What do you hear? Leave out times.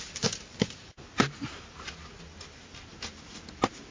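Wooden stakes being hammered into the ground, making sharp wooden knocks.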